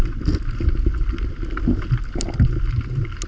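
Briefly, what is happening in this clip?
Underwater sound picked up by an action camera in its waterproof housing: a steady low water rumble with scattered clicks and knocks and a faint steady high whine.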